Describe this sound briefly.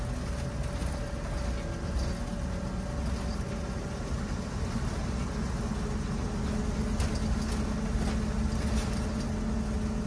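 A Scania N230UB OmniCity bus's diesel engine running, heard from inside the bus.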